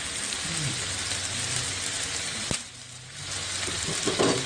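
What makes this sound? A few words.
frying onions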